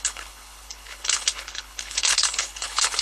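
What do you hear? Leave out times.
Dried parsley being handled and sprinkled over the crab.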